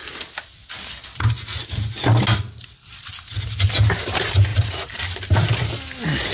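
Irregular dull thumps and knocks, about six of them spread over several seconds, with faint handling noise between.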